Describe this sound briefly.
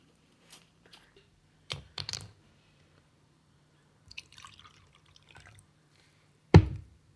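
Milky liquid poured from a bottle into a drinking glass, with a few light knocks of the bottle and glass.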